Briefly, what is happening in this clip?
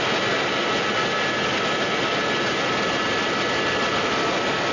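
Steady, loud engine drone that does not change, with a few constant high whining tones over it.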